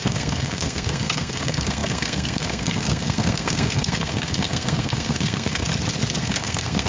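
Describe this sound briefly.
Wood fire burning in a fireplace.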